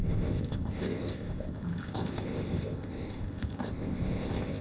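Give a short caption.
Steady low water-and-wind rumble around a small boat, broken by a few sharp knocks and splashes as a landing net with a fish is lifted out of the water and handled against the hull.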